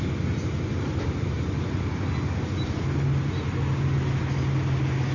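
A train's diesel engine running with a low, steady drone; a deeper hum grows stronger about two and a half seconds in.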